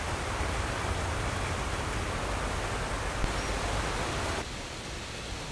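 Steady rushing noise of a river with a low rumble under it, broken by a single sharp thump about three and a half seconds in. About a second later the sound drops to a quieter, steady rush of water spilling over a small weir.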